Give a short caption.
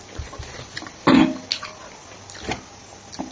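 Close-up eating sounds of someone eating by hand from a banana leaf: chewing and mouth smacks.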